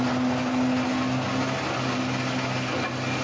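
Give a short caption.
Tractor's diesel engine running steadily under load, powering a front-mounted harvesting head that cuts and chips young pine trees and blows the chips into a container; a continuous deep machine drone.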